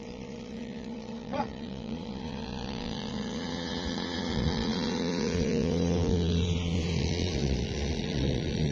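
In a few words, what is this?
engine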